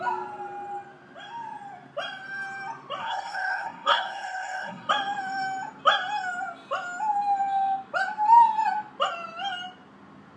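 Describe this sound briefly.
Blue roan cocker spaniel puppy howling along with passing emergency-vehicle sirens. The sirens wail in long rising and falling sweeps.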